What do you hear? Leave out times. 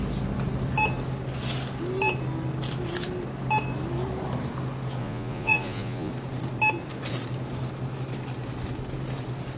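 Checkout barcode scanner beeping as groceries are scanned.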